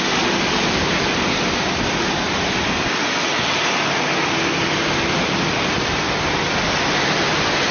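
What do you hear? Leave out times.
Heavy rain pouring down in a steady hiss.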